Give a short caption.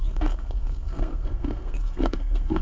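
Close-up bites and chewing of a hard block of cocoa-coloured eating chalk: dense, irregular crisp cracks and crunches as it breaks and is ground between the teeth, over a steady low hum.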